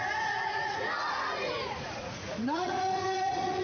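A crowd of marchers chanting protest slogans, voices holding long drawn-out notes, the longest in the second half.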